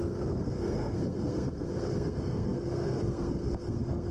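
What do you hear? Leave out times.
Boat engine running steadily while the boat is under way, a constant hum over a low rumble, with wind buffeting the microphone.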